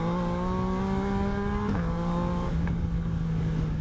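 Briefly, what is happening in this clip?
Yamaha Tracer 900 GT's three-cylinder engine accelerating hard, its pitch climbing.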